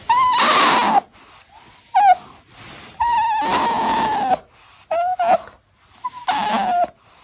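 Pet otter giving a string of high whining calls, about six in all. Some are drawn out for about a second and others are short, and each drops a little in pitch at its end.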